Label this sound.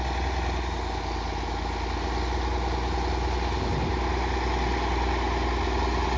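tractor engine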